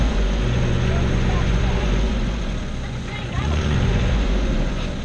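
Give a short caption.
Engine of a small tractor with a front loader bucket running as it works, its note dropping and climbing several times as it is throttled up and down under load.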